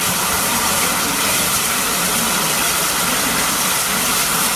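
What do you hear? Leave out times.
Standing steam locomotive 34052 Lord Dowding, a rebuilt Bulleid light Pacific, hissing steadily as it lets off steam.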